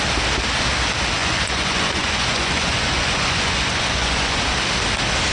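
Steady rain falling, with scattered drops ticking close by and a couple of sharper taps near the end.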